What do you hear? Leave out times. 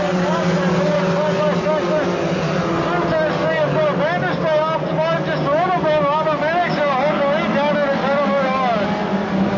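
Several Pony Stock race cars' four-cylinder engines running hard together, their pitch wavering up and down as they rev and lift around the track.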